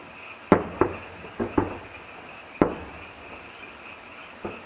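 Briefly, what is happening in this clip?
Aerial firework shells bursting.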